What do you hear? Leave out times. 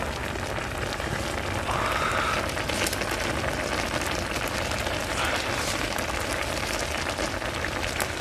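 Catfish curry broth boiling in a metal pan over a wood fire: a steady bubbling with occasional small pops or crackles.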